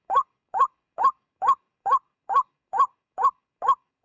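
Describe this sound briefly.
Male white-breasted waterhen (ruak-ruak) calling.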